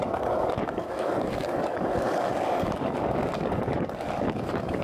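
Skateboard wheels rolling steadily over a concrete sidewalk, with repeated sharp clacks as they pass over the cracks and joints.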